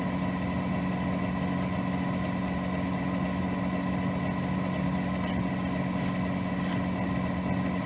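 A steady machine hum holding a few constant tones, unchanging in level.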